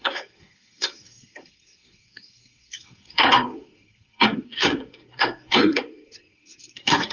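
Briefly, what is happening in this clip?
Irregular clicks and metallic knocks of hand tools and wrenches working on the front brake line fittings and retaining clips.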